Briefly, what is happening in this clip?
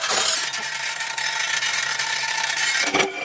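Steel rods and metalworking machinery rattling and clanking, a dense run of quick metallic clicks and knocks.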